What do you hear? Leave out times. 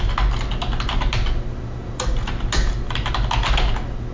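Typing on a computer keyboard: irregular runs of key clicks broken by short pauses.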